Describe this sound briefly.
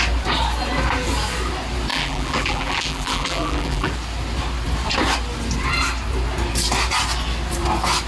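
Kitchen handling sounds: a plastic bag crinkling and scattered light knocks and clicks as pieces of roasted chicken are pulled out and laid on a wooden cutting board.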